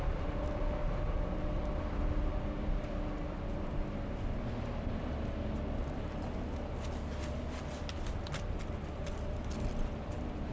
The Glebe, Ottawa, ON, Canada - Walking by a Construction Zone
Recorded with an H5 portable microphone by four cement mixing trucks in a residential are. It was an extremely windy day, so it wasn't optimal conditions for recording.
24 October 2016